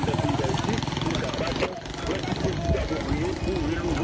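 Street noise heard from a moving vehicle: overlapping voices of people along the road over a running motor-vehicle engine, with one sharp click a little under two seconds in.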